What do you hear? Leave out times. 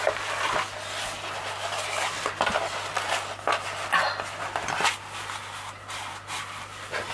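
Plastic cover film on a diamond-painting canvas rustling and crinkling as it is pressed and smoothed flat by hand.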